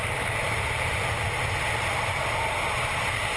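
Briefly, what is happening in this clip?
Freefall wind rushing over the camera's microphone, loud and steady.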